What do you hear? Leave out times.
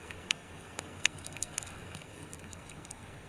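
A cat eating dry kibble from a bowl.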